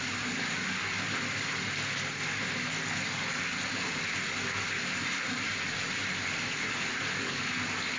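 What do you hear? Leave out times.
Heavy stream of tap water pouring into a pool of water, splashing and bubbling steadily.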